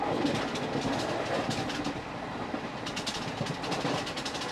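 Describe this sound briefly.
ICF passenger coach running on the rails at speed: the wheels clatter over rail joints in a run of clicks, over a steady rolling rumble and wind rush, with a few louder swells.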